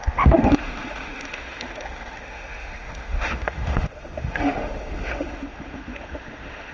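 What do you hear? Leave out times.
Muffled underwater sound from a GoPro in its waterproof housing on a snorkeler's chest.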